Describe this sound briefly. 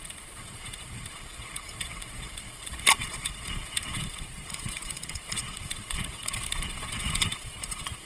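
Mountain bike rolling fast over a wet dirt trail with roots and rocks: a steady low rumble and rattle from the tyres and frame.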